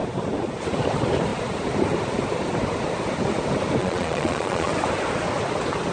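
Rough sea surf: a steady rush of breaking waves and foaming water.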